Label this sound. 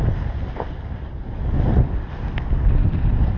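wind noise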